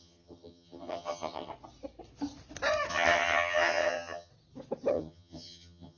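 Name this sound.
rooster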